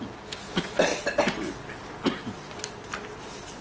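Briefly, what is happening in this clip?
A person coughing several times in short, sharp bursts.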